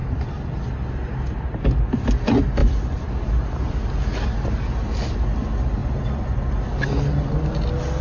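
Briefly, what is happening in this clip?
Low steady rumble inside a parked car's cabin.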